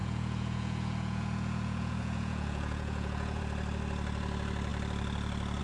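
New Holland 3630 tractor's diesel engine running steadily at about 1500 rpm in low first gear, driving a super seeder. Its low note changes about two and a half seconds in.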